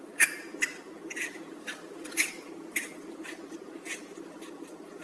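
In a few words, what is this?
clicks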